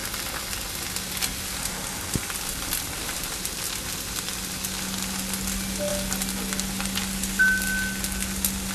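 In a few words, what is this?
frying pancake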